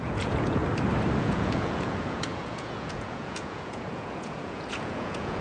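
Surf breaking and washing up on a beach, a steady rush that swells about half a second in and again near the end, with scattered faint ticks.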